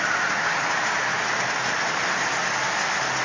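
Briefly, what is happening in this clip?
Marx Commodore Vanderbilt tinplate toy train, its double-reduction motor pulling 24 tin litho cars around tinplate track: a steady, even rolling noise of the wheels on the rails. It runs smoothly at a constant speed, with no power loss.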